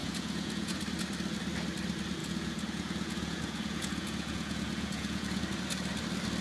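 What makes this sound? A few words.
car engine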